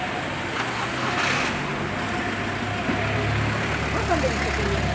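Street traffic noise with a steady low engine hum, with people's voices talking in the background over the second half.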